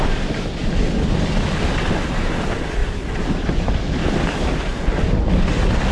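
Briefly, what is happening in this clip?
Wind buffeting the microphone in a low rumble, over the hiss and scrape of skis sliding on snow during a downhill run.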